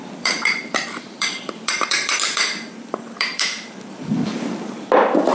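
Steel spoon tapping and scraping against a small glass bowl: a quick run of sharp ringing clinks as chilli powder is knocked out of it. About five seconds in, a louder knock as the glass bowl is set down on the table.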